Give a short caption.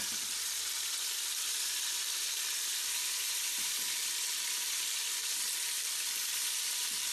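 Seasoned oxtail pieces sizzling steadily in hot oil in an open pressure cooker as they brown.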